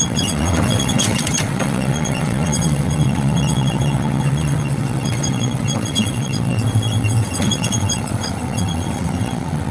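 HGV container lorry's diesel engine and road noise, heard from inside the cab as it drives, a steady low drone easing a little near the end. A few sharp clicks or rattles sound about a second in and once more later.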